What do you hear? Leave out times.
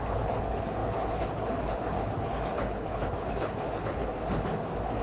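Toronto subway train running through a tunnel, heard from inside the car: a steady rumble and rolling noise with occasional faint clicks.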